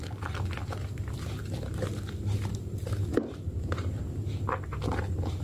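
Hands squeezing and kneading a mushy, water-soaked bar of Medicare White soap in thick lather. The result is a run of irregular wet squelches and crackling foam, with one louder squish about three seconds in.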